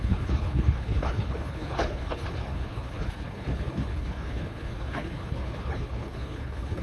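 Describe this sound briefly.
Passenger train running along the track: a steady low rumble of the coach with irregular clicks and knocks as the wheels pass over rail joints and points.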